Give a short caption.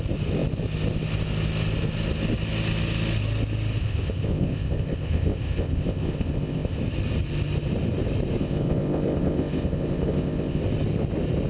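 1959 Norton Dominator 600 parallel-twin engine, freshly overhauled, running steadily under way. Its pitch shifts several times as the speed changes.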